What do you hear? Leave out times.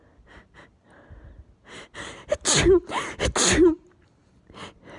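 A woman's sneezing fit.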